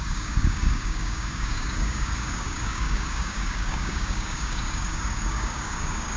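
Outdoor summer ambience of insects chirring in a steady, high, unbroken drone, over a low uneven rumble.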